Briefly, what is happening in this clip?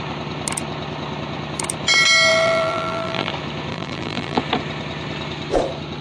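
Steady low hum of an engine idling, with a few sharp knocks.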